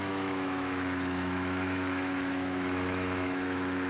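Paramotor's two-stroke engine held at steady high power during the takeoff run and lift-off, with a constant pitch.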